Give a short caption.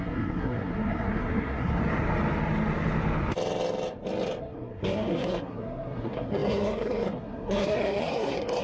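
Camaro ZL1's V8 engine heard from inside the cabin at highway speed over road noise, its note rising and falling with the throttle. The sound changes abruptly several times where the footage is cut.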